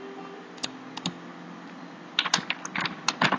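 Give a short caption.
Typing on a computer keyboard: a few scattered key clicks.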